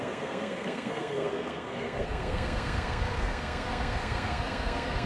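Outdoor pond ambience with faint distant voices. About one and a half seconds in it changes to wind buffeting the microphone as a low rumble, with a faint steady hum above it.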